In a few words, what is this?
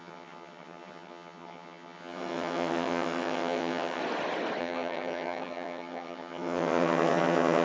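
stream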